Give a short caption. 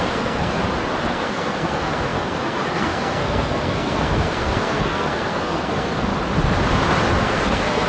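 Ocean surf washing and breaking over a rock shelf at the foot of sea cliffs, a steady rushing wash.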